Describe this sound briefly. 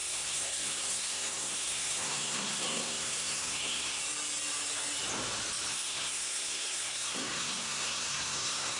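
Angle grinder grinding the steel frame of a stripped bus body: a loud, steady, harsh grinding noise of the disc on metal.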